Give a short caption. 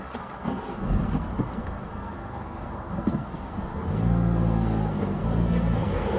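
A car drives over the level crossing as the barriers lift.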